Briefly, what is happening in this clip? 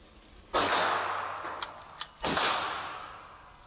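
AR-9 pistol (9mm AR) with a muzzle brake firing: one shot.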